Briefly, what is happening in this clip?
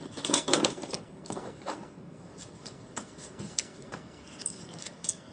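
Hand tools clinking and knocking against a refrigerator's sheet-metal cabinet as screwdriver and wrenches are handled and picked up.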